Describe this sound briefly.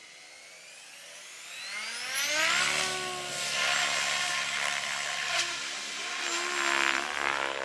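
SAB Goblin RAW 700 electric RC helicopter spooling up.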